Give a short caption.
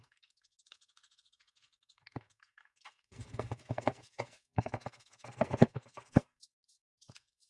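A clothes iron is rubbed and pressed back and forth over paper on a small circuit board on a tabletop, with paper handling in between. It comes in irregular bursts of scraping, rustling and light knocks.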